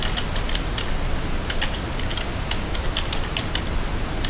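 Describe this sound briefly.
Typing on a computer keyboard: quick runs of keystroke clicks, broken by short pauses.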